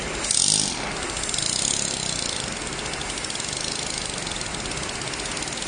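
KACIO LS1-14 model single-cylinder reciprocating steam engine running, a steady fast mechanical rattle from its piston, crosshead and valve gear, with a brief louder burst of hiss a little under half a second in.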